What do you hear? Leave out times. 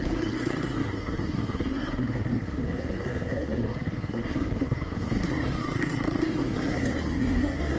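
Dirt bike engine running under load on a trail, its revs rising and falling again and again with the throttle.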